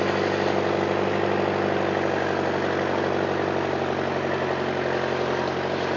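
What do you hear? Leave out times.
Off-road 4x4 engine running steadily at low revs as the vehicle crawls through deep mud.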